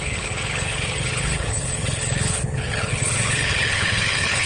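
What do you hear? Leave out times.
Radio-controlled scale Hitachi Zaxis excavator driving on its tracks over concrete.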